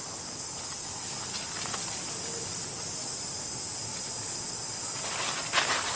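Steady high-pitched buzz of insects. About five and a half seconds in, dry leaves rustle and crackle under a monkey's footsteps.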